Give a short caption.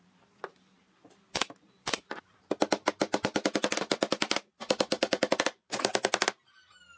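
Cordless impact driver driving screws into pine boards.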